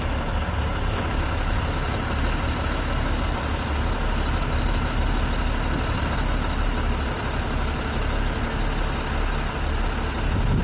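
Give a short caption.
Heavy truck's diesel engine running, with several short hisses of compressed air from the air brake system.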